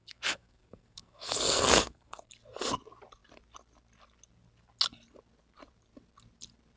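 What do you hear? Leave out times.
Eating instant noodles off a fork.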